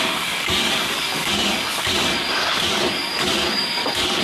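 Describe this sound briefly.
Heisler geared steam locomotive getting under way. A few clanks come first.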